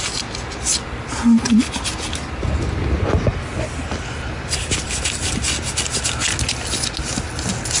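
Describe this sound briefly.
Light handling noises of hands working on small car parts: scattered soft clicks and rubbing.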